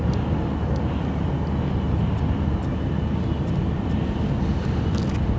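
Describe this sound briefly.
Steady low rumble and hum of the cruise ship Nautica's engines as she sails past.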